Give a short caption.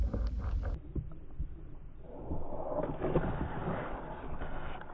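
Underwater sound picked up by a camera in a waterproof housing: a deep rumble and swishing water noise with scattered clicks and knocks.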